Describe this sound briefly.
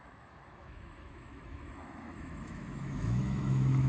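An older sedan drives up and passes close by.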